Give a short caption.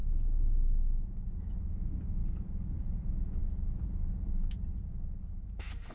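Scania S500 truck's V8 diesel running at low speed, heard from inside the cab as a steady low rumble.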